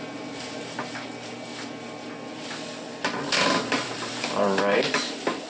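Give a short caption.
Electric hair clipper fitted with a number one and a half guard, running with a steady buzzing hum as it cuts a toddler's short hair.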